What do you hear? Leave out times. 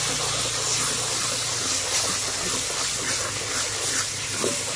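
Onion-tomato masala sizzling in a kadai as it is stirred with a wooden spatula and cooked down until thick.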